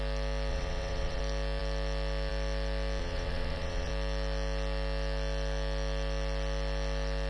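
Steady low electrical mains hum with many overtones, unchanging, and no other sound heard.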